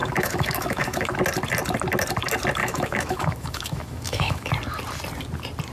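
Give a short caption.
Shih tzu licking the metal drinking nozzle of a gravity-fed water bottle, making a quick run of wet ticks as water is released.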